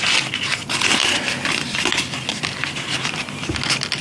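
Folded paper crinkling and rustling in the fingers as an origami flap is pressed and pushed in, in short irregular crackles.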